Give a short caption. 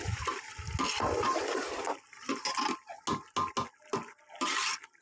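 A metal perforated ladle stirring chicken in wet masala gravy in a metal pot, scraping and clinking against the pot with the gravy squelching.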